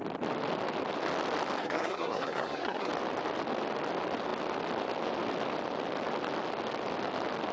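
Loud, steady rush of airflow over the microphone of a camera flying on a paraglider.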